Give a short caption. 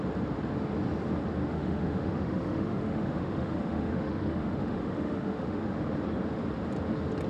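Steady low hum of the cruise ship Arcadia's machinery as she passes close by, a constant rumble with a few steady tones in it.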